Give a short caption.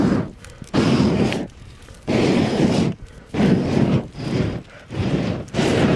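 A stick raking and stirring glowing wood embers in a campfire.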